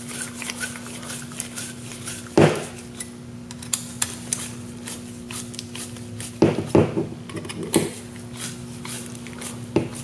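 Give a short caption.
Small hard frame parts, screws and tools clicking and knocking against each other and the table as screws are driven into a drone frame.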